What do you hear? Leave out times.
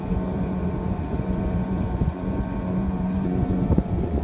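Outboard motor of a river longboat heard from aboard, running at a steady speed.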